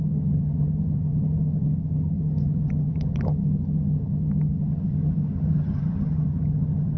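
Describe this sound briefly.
Steady low rumble on a bicycle-mounted camera riding up a lane.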